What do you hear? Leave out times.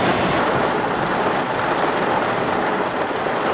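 Steady rushing of a muddy floodwater torrent pouring down a street.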